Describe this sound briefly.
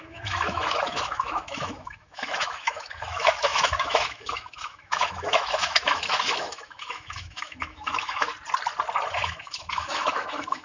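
Water splashing and sloshing in a plastic tub as a hand scoops and pours it over an Asian palm civet being bathed, in uneven bursts.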